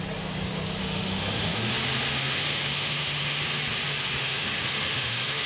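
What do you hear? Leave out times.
Light super stock pulling tractor's engine running at idle.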